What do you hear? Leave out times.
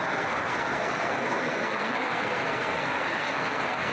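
Water cascading over the rocks of an artificial park waterfall, a steady splashing rush.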